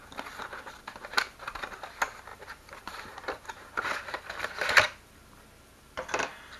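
Cardboard retail box and its moulded plastic insert tray being handled and slid apart: a run of clicks, rustles and scrapes, the loudest scrape about four and a half seconds in as the tray comes out of the box.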